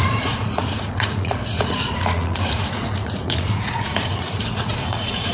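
Wooden spatula stirring a thick, wet cake batter of crushed biscuits and milk in a plastic bowl: irregular soft wet clicks and squelches as the spatula works the mix and knocks the bowl.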